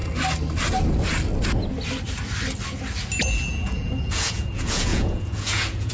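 Repeated rough scraping or rubbing strokes, about two to three a second, with a sharp click and a brief ring about three seconds in.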